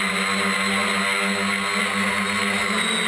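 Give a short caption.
Quadcopter's electric motors and propellers buzzing in flight, heard from the craft's own frame. The drone is steady and high-pitched.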